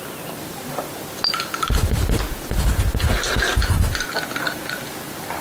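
A quick run of light clicks and soft knocks of a bagel half being handled on a ceramic plate, starting with one sharp click and dying away after a couple of seconds.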